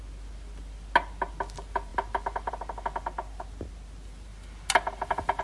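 Rope swing creaking as it swings: two creaks, each a quick run of sharp, slightly ringing ticks. The first starts about half a second in and speeds up; the second starts loud about four and a half seconds in.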